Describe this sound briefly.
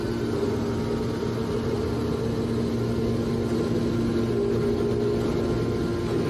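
Hydraulic power unit of a scrap-metal baler, an electric motor driving a hydraulic pump, running with a steady hum.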